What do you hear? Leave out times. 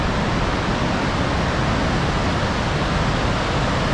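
Steady rush of river water pouring over a low weir and churning through the whitewater below it.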